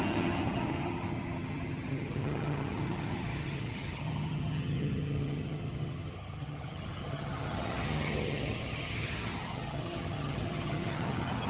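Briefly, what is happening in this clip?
Highway traffic.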